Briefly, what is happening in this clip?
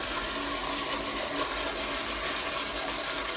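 Toilet flushing.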